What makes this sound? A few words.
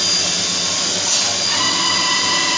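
CNC machine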